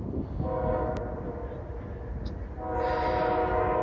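Multi-note air horn of an approaching CSX freight locomotive sounding two long blasts, the second louder and still sounding at the end.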